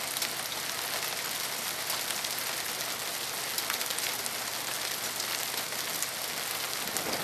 Hailstorm and thunder. sony ms mic